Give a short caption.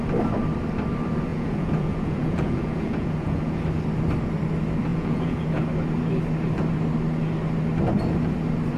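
JR West 225 series electric multiple unit running at a steady speed, heard from inside the car: a continuous rumble of wheels on rail with a low steady hum, and a few single knocks from the track.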